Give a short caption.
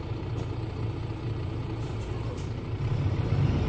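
Mercedes-Benz OM906 LA inline-six turbodiesel of a Citaro O530 bus, heard from the engine bay: running steadily.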